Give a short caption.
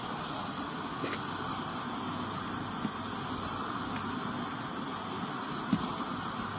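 Single-burner propane camp stove burning under a tin with a steady, even hiss.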